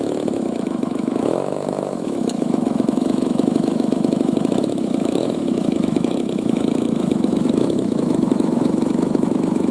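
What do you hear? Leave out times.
Gasoline engine of a radio-controlled aerobatic model airplane running at low throttle.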